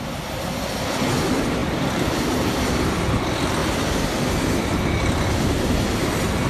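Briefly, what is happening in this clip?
Diesel express train of the KiHa 261 series pulling into the station and running past close by.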